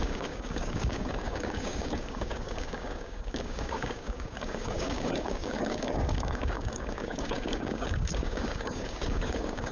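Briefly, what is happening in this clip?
Pivot Mach 429 Trail mountain bike riding fast down rocky dirt singletrack: tyres crunching over stones, with constant knocks and clatter from the bike as it takes the bumps. A low rumble of wind on the microphone runs underneath.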